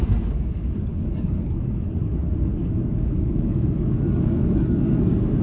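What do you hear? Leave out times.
Inside the cabin of a Boeing 737-800 landing.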